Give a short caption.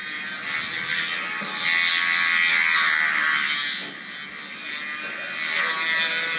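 Two-stroke glow engine of a control-line stunt model airplane buzzing at high pitch as it flies its circles.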